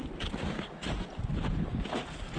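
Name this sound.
footsteps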